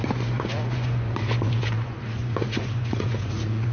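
Tennis balls being struck by rackets and bouncing on a clay court, heard as irregular sharp knocks, with shoes scuffing on the clay. A steady low hum runs underneath.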